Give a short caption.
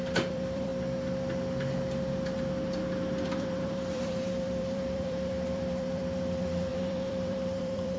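Steady electrical hum with a high whine inside an electric city bus standing still, with a few faint clicks.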